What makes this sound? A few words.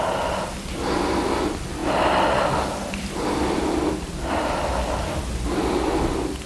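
breathing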